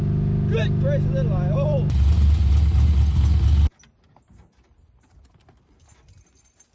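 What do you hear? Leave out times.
Box Chevy's engine heard from inside the cabin while driving.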